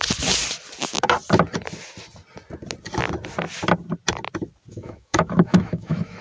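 A small screwdriver scraping and clicking against the BMW i3's boot latch release and the plastic trim around it, as the jammed latch is worked open by hand from inside. Irregular knocks and clicks, with a longer scrape about half a second to half a second in.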